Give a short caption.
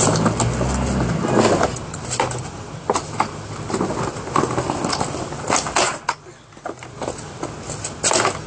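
Child's toy scooter rolling over brick paving with a low rumble, broken by scattered clacks and knocks as it is hopped and landed.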